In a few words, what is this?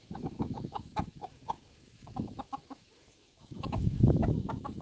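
chicken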